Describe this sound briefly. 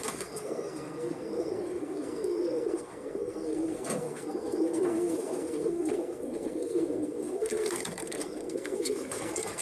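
Domestic fancy pigeons cooing on and on, several coos overlapping in a low, wavering drone. Faint higher chirps and a few short clicks come through now and then.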